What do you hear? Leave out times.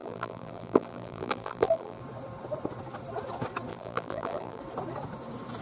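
Kitchen knife cutting bread dough into pieces, the blade clicking sharply against the plastic cutting sheet a number of times, over a steady low hum and a faint wavering murmur.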